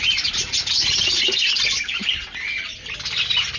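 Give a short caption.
A flock of show-type budgerigars chirping and chattering together without pause, with a few knocks from wooden nest boxes being handled.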